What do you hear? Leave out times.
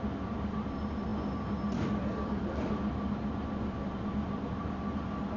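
KiHa 58 diesel railcar's DMH17H diesel engine idling with a steady drone.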